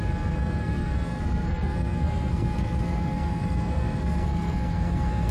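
Steady cabin hum inside a Boeing 787-8 airliner: a constant low rumble with a thin, steady high whine over it.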